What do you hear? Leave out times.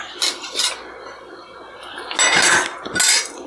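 Metal utensils, a slotted spoon and a wire-mesh skimmer, clinking and scraping against the kadhai as fried samosas are lifted out of the oil.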